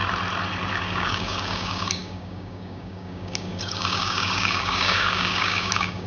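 Small battery-powered milk frother spinning its wire whisk in water in a glass mug, the water churning and swishing. It runs in two spells: one ends with a click about two seconds in, and after a pause of about a second and a half a second spell runs until shortly before the end.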